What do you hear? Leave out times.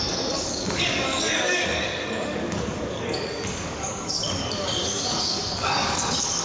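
Basketball being dribbled and bounced on a gym floor during a game, with players' voices calling out across the large hall.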